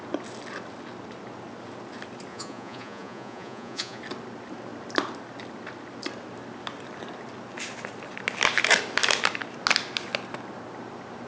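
Close-up mouth sounds of someone sucking and licking a hard-candy lollipop coated in sour powder: scattered wet clicks and smacks, then a louder crackling stretch of about two seconds near the end.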